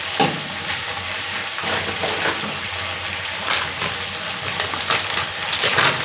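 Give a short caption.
Potato and parwal (pointed gourd) pieces with onion and spices frying in oil in a kadai.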